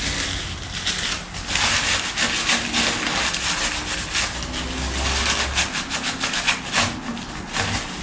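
Gloved hands rubbing and wiping the front of an LQ4 V8 engine block with a rag: a scratchy rubbing with many small ticks and scuffs.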